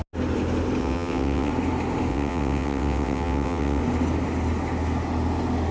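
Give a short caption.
Wheat thresher running steadily under load as wheat straw is fed in.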